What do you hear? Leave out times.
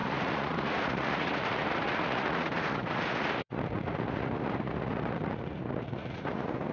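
Motorcycle riding along a road: its engine running under heavy wind rush on the microphone.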